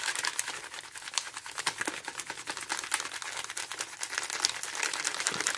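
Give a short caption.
Plastic MRE packaging.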